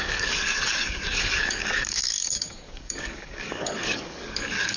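Spinning reel's mechanism whirring and clicking while a hooked carp is played on the line, loudest about two seconds in, with a few sharp clicks.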